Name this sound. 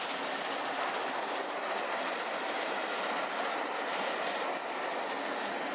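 steam train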